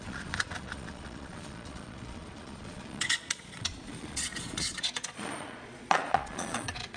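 Scattered sharp metallic clicks and clinks as battery cables and terminal hardware are fitted onto golf-cart battery posts, coming in clusters and busiest in the second half.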